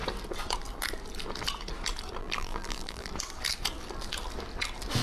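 Stir-fried snails' shells clicking and cracking as gloved fingers pick them apart, mixed with close chewing; a rapid, irregular run of sharp clicks, several a second.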